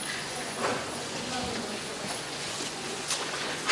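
A quiet hall with a few soft footsteps and knocks on tatami mats as a person rises from kneeling and walks, the loudest just before the end, over faint voices.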